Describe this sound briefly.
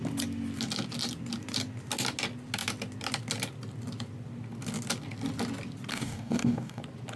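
Plastic gel pens clicking and clattering against each other and a clear plastic pen case as pens are picked out and set down on the desk.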